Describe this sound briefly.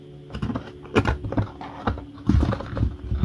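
Thin laser-cut plywood kit parts clicking and tapping as they are pressed and wiggled into their slots and tabs, in irregular light knocks.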